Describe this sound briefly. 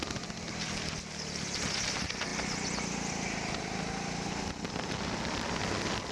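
Indoor hire go-kart running at speed, heard onboard with wind noise on the microphone; its pitch rises and falls through the corners and straights.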